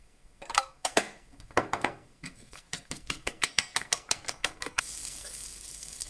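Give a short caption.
Eggs beaten in a stainless steel bowl, the utensil clicking rapidly against the metal in quick runs.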